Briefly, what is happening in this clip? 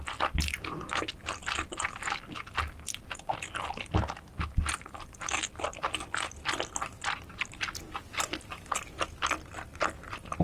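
Close-miked eating sounds: wet chewing, smacking and dense popping clicks from a mouthful of raw oyster topped with salmon roe.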